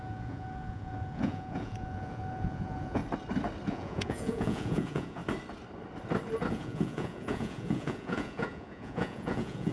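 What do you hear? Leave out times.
JR 205 series electric commuter train passing close by.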